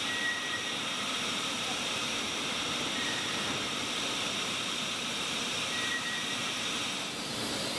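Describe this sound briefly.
Mazak Megaturn vertical turning center running through a pallet change, a steady machine hiss and hum as the pallet carrying the chuck shuttles into the machine.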